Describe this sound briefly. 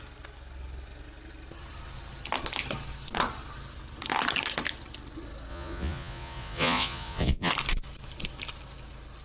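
A car tyre rolling slowly over small objects such as a flocked plastic toy dog and a packet of sandwich cookies, crushing them.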